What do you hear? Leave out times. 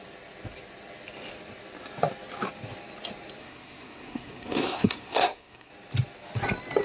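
A trading card product being unwrapped and opened by hand: plastic wrap crinkling and tearing, with clicks and clatters of the box and its contents.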